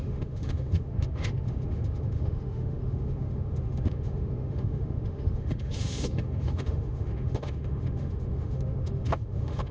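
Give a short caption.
Vegetable peeler and chef's knife working a butternut squash on a plastic cutting board: scattered sharp clicks and scrapes.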